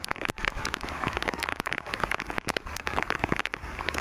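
Dense, irregular crackling and tapping, many sharp clicks in quick succession over a low rumble, loudest about a second in.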